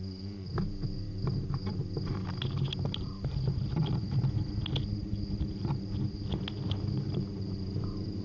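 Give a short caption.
A dormouse scrabbling over the microphone housing.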